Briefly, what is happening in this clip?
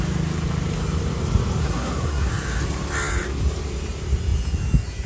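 Crows cawing, a few short calls, over a steady low rumble.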